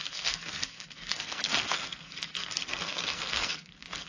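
Clear plastic bag crinkling and rustling as small kit pieces are worked back into it by hand, easing off briefly near the end.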